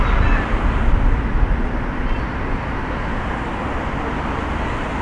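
Steady road traffic noise from cars driving along a busy city street: an even, low rumble.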